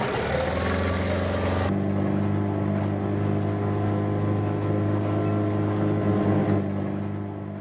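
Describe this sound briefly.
Small outboard motor running as the boat pulls away.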